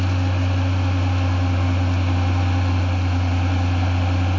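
Steady low mechanical drone of a Toyota Land Cruiser 40-series 4x4 being winched slowly up a rutted trail: its engine running, with the winch hauling on the line.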